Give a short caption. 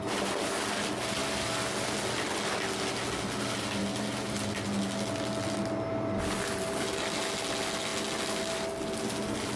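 Upright vacuum cleaner switched on.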